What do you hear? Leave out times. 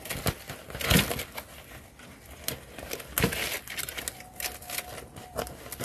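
Dry palm-leaf strips rustling and crackling faintly as they are tucked and pulled through a woven palm weave, with a few sharper clicks.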